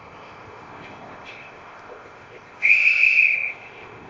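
A single steady, high whistle blast of just under a second, about three seconds in, sounded while the runners hold their set positions for the race start. Faint open-air background before it.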